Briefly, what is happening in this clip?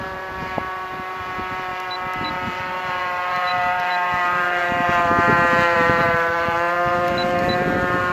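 Super Tigre .51 two-stroke glow engine with a Slimline Pitts muffler, driving a 1/6-scale Piper Pawnee RC plane in flight.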